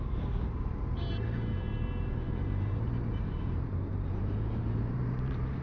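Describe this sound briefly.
Kawasaki Versys 1000's inline-four engine running at low revs as the bike rolls slowly through traffic, heard from the rider's seat.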